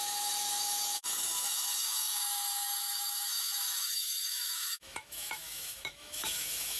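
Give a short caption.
Angle grinder with a cutting disc cutting into a stone slab: a steady high-pitched grinding hiss over the motor's whine. It stops and starts several times, with short quieter stretches holding a few clicks in between.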